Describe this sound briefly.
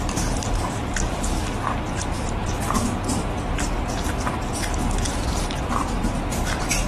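A West Highland White Terrier gnawing on a toothbrush-shaped dental chew: faint, irregular clicks and crunches of teeth working the chew.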